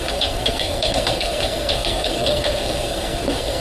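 Computer keyboard typing: a quick, faint run of key clicks that thins out about three seconds in.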